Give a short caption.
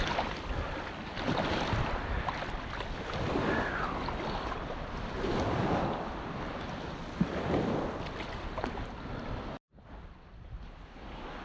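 Wind buffeting the microphone over small waves lapping in shallow water.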